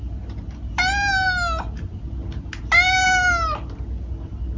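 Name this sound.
cat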